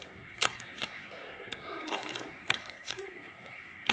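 Homemade paper squishy squeezed in the hands, its paper crinkling in a few sharp crackles.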